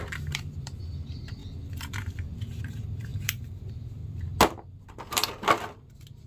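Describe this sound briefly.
Plastic action figures being handled and a clear plastic packing bag crinkled: a handful of short, sharp rustles and clicks.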